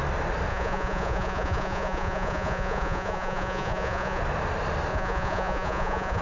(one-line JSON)
{"title": "Utena, Lithuania - Utena city Noise", "date": "2018-09-13 20:34:00", "description": "Utena city noise", "latitude": "55.51", "longitude": "25.63", "altitude": "124", "timezone": "GMT+1"}